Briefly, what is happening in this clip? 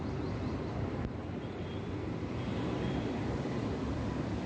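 City street traffic.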